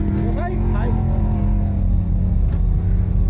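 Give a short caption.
Off-road truck engine driving through soft sand dunes.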